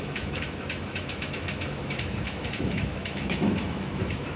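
Steady rain falling, a fine crackling patter over a low steady hum.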